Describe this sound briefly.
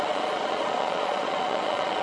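Handheld gas blowtorch flame hissing steadily while heating a small drill-rod cutter to red heat for hardening.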